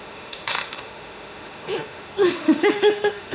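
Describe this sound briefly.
Hard plastic toy playset pieces clicking and clattering as they are handled.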